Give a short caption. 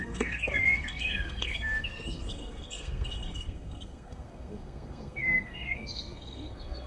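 Birds chirping.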